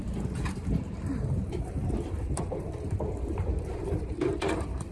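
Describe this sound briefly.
Hard-shell suitcase wheels rolling and rattling down a gangway and across a floating pontoon deck, with a few sharp knocks.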